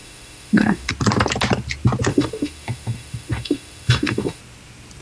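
Typing on a computer keyboard: an irregular run of key clicks starting under a second in and stopping about a second before the end.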